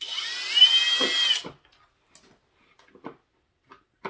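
Cordless drill with a 1/8-inch bit boring through the plastic housing of a spin art toy: one burst of about a second and a half, its motor whine rising, holding, then falling away. A few faint clicks follow.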